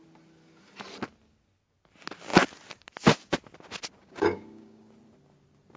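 The last acoustic guitar chord dies away. Then come a couple of clicks and a run of sharp knocks and rustles of handling, as the recording device is picked up and moved. After the last knock the guitar strings briefly ring.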